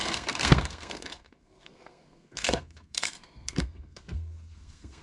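Hands rummaging for a mislaid bolt. A burst of rustling lasts about a second and a half, then, after a short lull, comes a few sharp knocks and clicks of small hard objects being moved about.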